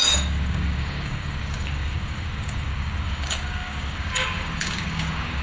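Hen's eggshell cracking over a pan of simmering curry: a few sharp taps and cracks between about three and four and a half seconds in, over a steady low hiss. A brief louder rustling noise comes just after the start.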